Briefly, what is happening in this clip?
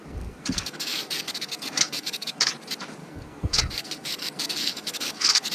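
Aerosol spray paint can hissing in repeated long bursts with short breaks between them, with a few soft low knocks.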